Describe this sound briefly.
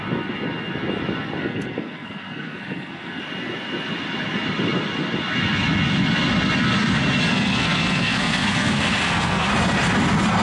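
Airbus A320's twin jet engines at takeoff power during the takeoff roll: a loud rushing noise with a high fan whine that slowly drops in pitch as the aircraft passes.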